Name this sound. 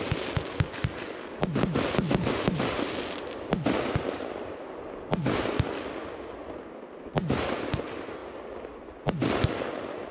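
firework cake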